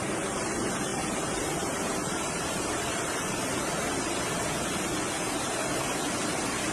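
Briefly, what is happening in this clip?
Bell Boeing V-22 Osprey tiltrotor's twin turboshaft engines and proprotors running loud and steady on deck, with wind buffeting the microphone.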